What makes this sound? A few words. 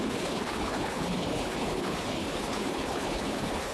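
rainstorm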